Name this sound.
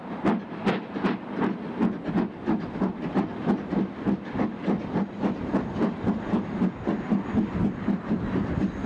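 steam locomotive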